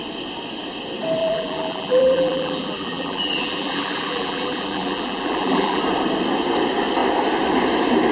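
R62-series New York City subway train at a station: a two-note falling door chime sounds, the doors close, and the train pulls out, its running noise growing steadily as it picks up speed.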